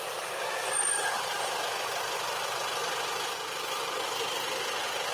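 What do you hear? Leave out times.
Steady outdoor background noise, an even hiss.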